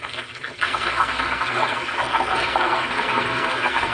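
Breaded chicken cordon bleu deep-frying in hot oil in a small pot: a steady crackling sizzle that gets louder about a second in.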